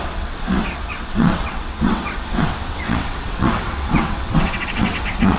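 Steam locomotive working, its exhaust chuffing in a regular beat of about two a second that quickens slightly. A brief metallic rattle comes about four and a half seconds in.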